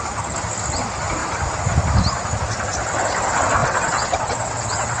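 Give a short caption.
Countryside ambience: a steady high-pitched insect buzz with short, repeated bird chirps over it, and a few brief low rumbles of wind on the microphone.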